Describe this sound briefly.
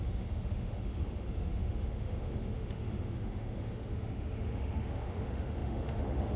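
Car engine and road noise.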